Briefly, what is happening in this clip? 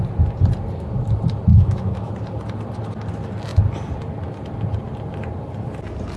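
Soft scattered taps and sticky handling noises of hands folding and rolling a wet rice paper wrapper around cabbage and tofu filling on a plastic cutting board.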